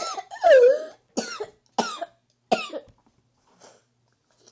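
A young child coughing about five times in quick succession; the second cough is the longest and loudest.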